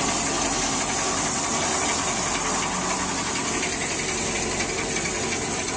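Vardhman five-fan multicrop thresher running steadily while threshing paddy: a loud, constant machine drone with no change in speed.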